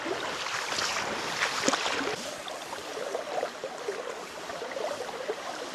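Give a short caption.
Shallow stream water running, with irregular splashing and sloshing of feet wading through it.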